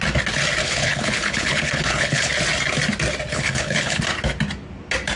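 Wire whisk beating olive oil and seasonings in a plastic mixing bowl: rapid scratchy clicking of the wires against the bowl. It pauses briefly near the end, then comes a quick run of sharp clicks.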